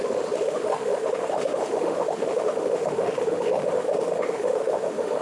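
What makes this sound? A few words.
dry ice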